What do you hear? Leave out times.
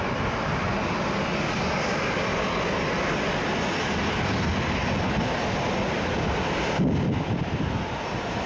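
Airliner engines running loud at the airport, a continuous deep roar with rushing noise.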